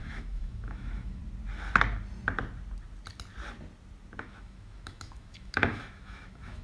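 Sparse, irregular clicks and taps from a computer keyboard and mouse, with two louder clacks about two seconds in and just before six seconds, over a low room hum.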